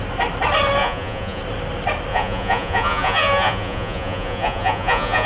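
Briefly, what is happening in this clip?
Chickens clucking.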